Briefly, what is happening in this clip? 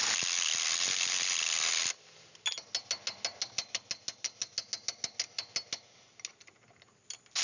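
Hand tools working the bolts of a truck drive shaft's universal-joint flange: a ratchet wrench clicking in a fast run, clinks of wrenches on bolts, and a few louder bursts of mechanical noise.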